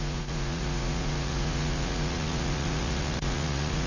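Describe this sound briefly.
Steady electrical mains hum with hiss from the microphone and sound system, starting abruptly out of dead silence a moment in, with a faint click just after it begins.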